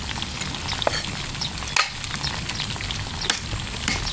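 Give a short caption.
Cleaver chopping garlic and shallots on a wooden chopping board.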